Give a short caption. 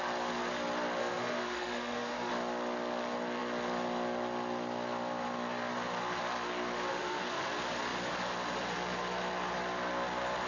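Turboprop aircraft engines and propellers running in a steady, loud drone, a stack of steady tones whose pitch shifts slightly now and then.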